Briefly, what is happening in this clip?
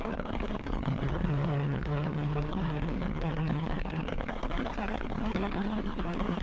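Race car engine heard from inside the cockpit at speed.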